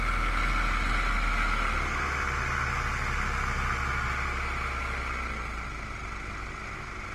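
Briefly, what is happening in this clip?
Paramotor engine and propeller running in flight, heard from the aircraft.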